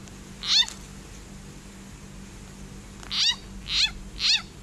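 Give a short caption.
A small frog (เขียด) squealing in distress while a snake eats it: short, high, squeaky 'aep aep' cries.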